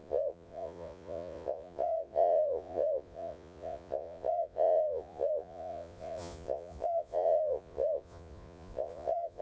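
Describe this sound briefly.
Spotted dove cooing: a rapid, continuous series of low, falling coo notes, used as a decoy call to lure wild doves.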